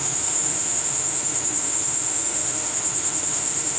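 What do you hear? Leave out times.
An insect trilling: one steady, high-pitched, rapidly pulsing tone that does not break.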